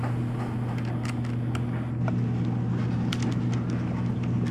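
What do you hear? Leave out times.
Steady low electrical hum of room tone.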